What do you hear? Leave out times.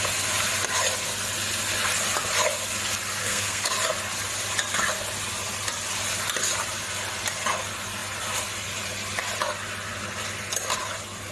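Raw chicken pieces frying with a steady sizzle in hot oil in a pot, with frequent clacks and scrapes of a spoon and spatula stirring them against the pot.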